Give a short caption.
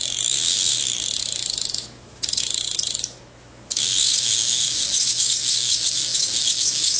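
High-voltage spark gap arcing continuously between rounded metal rod electrodes: a rapid, high-pitched crackling buzz, with a magnet's field bending the arc beside the gap.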